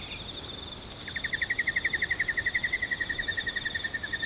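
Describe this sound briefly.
Insects calling.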